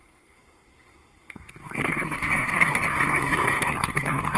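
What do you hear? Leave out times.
A scuba diver breathing through a regulator underwater.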